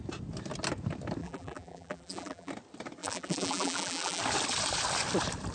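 A big snakehead hitting the water beside the boat with a sharp slap about three seconds in, then heavy splashing at the surface for over two seconds. Before it come a few light knocks and clicks.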